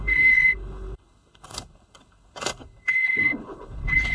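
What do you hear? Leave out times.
Car ignition sounds.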